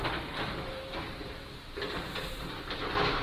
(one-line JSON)
{"title": "鐵線里, Magong City - Construction sound", "date": "2014-10-23 12:09:00", "description": "In the temple, Small village, Construction, House demolition", "latitude": "23.53", "longitude": "119.60", "altitude": "4", "timezone": "Asia/Taipei"}